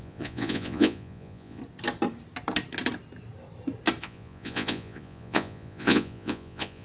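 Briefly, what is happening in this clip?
Metal wrench clinking against the clutch master cylinder's fittings as it is set on, turned and repositioned: irregular sharp clicks, often in quick pairs or small clusters.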